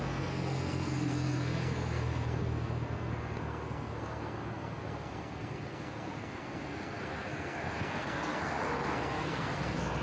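Road traffic passing close by on a bridge. One vehicle's low engine hum fades over the first few seconds, and another vehicle passes with a louder rush near the end.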